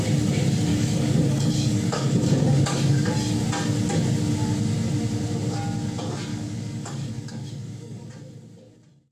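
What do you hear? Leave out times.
Food frying in large woks, a steady sizzle with a metal spatula clinking and scraping against the pan, over a steady low hum.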